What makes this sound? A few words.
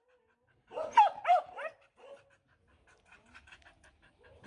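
dog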